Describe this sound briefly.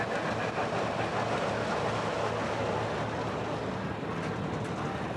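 Model steam locomotive running along a layout's track, its wheels clattering steadily over the rails, with people's voices in the background.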